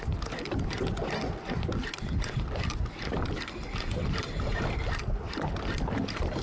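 Wind buffeting the microphone and water slapping against a small open boat, with many small irregular clicks and knocks throughout.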